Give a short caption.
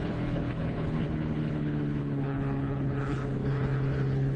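MGB race car's four-cylinder engine heard from on board, running hard at high revs.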